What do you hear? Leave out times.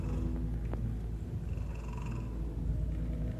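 Domestic cat purring close by as it is stroked: a steady low rumble.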